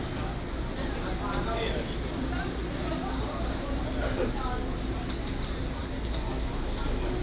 Tainan Station, Taiwan - To the station exit
From the station platform, Through the underground road, To export.
Tainan City, Taiwan, 31 January 2017